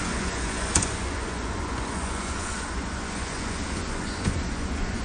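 Steady low background rumble, with one sharp click about half a second in.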